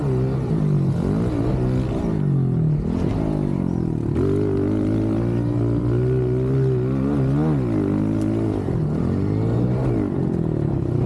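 Honda CRF125 pit bike's single-cylinder four-stroke engine under hard riding, its pitch climbing and dropping over and over as the throttle is opened and shut, with short dips about half a second, two, four and a half, seven and a half and ten seconds in.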